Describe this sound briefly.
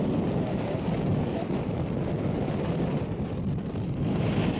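Wind buffeting the microphone.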